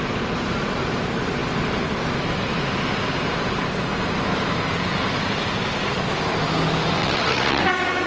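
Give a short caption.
Fire trucks' diesel engines running as they move along the road.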